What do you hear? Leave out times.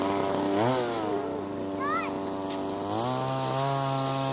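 Small nitro engine of a radio-controlled buggy running throughout, revving up and falling back repeatedly as it is driven, with a steadier run between the revs.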